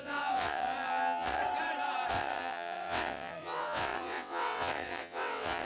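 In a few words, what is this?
chest beating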